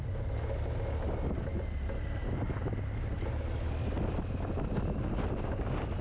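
BMW motorcycle engine running steadily at low speed on a gravel track, with wind noise on the microphone.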